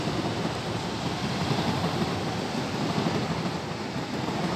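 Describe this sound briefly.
São Paulo Metro Line 3 electric train passing close by at speed.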